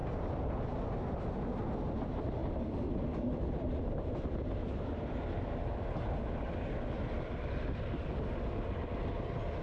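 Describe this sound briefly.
Diesel passenger train running steadily on the rails with a continuous rumble.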